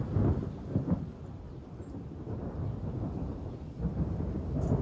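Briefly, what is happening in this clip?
Thunder.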